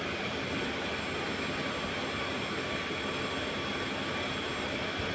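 Steady background hiss with a faint, even hum: a fan-like whoosh that stays level throughout, with no distinct clicks or handling sounds.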